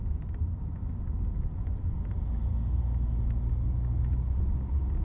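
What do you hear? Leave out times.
Car driving slowly through city streets, heard from inside the cabin.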